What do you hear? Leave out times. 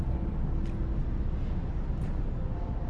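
Busy city street ambience.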